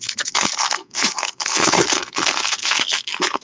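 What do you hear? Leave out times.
Foil wrapper of a baseball card pack being torn open and crinkled.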